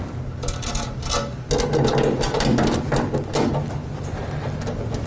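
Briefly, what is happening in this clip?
Light clicking and rattling of a 3/16-inch nickel-copper brake line and a small aluminum line clamp being fitted together by hand.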